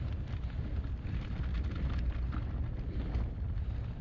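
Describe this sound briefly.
Mountain bike riding fast down a dirt trail covered in dead leaves: wind buffeting the camera microphone as a steady rumble, with tyre noise and frequent rattles and clicks from the bike over rough ground.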